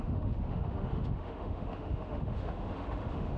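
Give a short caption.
Wind buffeting the microphone of a camera mounted outside a car driving along a dirt road, over a steady low rumble of the tyres on the unpaved surface.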